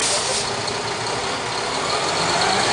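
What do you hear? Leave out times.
Diesel engine of a tri-axle dump truck.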